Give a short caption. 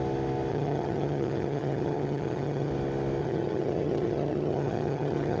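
Motorcycle engine running steadily while riding along a road. The pitch dips briefly a few times as the throttle eases.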